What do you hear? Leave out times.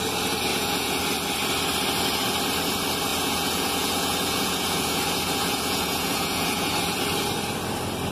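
Old 3/4-ton pickup truck's engine running steadily at idle, an engine the owner believes is blown, with oil getting into the radiator.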